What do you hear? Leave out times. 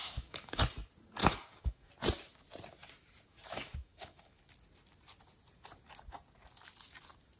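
Slime being scooped and squeezed by hand.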